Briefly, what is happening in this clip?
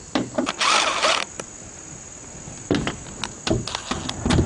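Cordless drill-driver whirring as it backs screws out of a corrugated tin roof panel.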